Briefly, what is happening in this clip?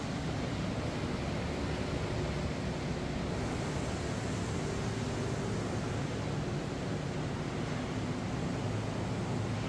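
Steady, loud machinery noise with a low hum from a running continuous wood-chip carbonization production line.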